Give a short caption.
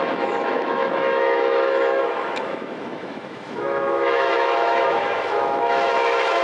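Train horn sounding two long blasts for the grade crossing.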